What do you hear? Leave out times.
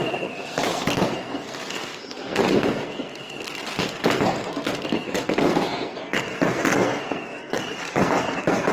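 New Year's Eve fireworks and firecrackers going off in dense, irregular volleys of bangs and crackles, with a wavering high-pitched tone underneath through most of it.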